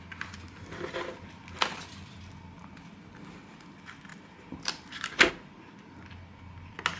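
Crimped rim of an aluminium foil takeaway tray being bent open by hand to free its paperboard lid: a scatter of short, sharp foil crinkles and clicks, with the loudest about one and a half seconds in and again around five seconds in.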